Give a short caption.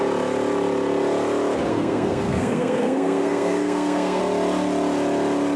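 Engines of lifted mud trucks on giant mud tyres running hard through deep floodwater, with the tyres churning the water.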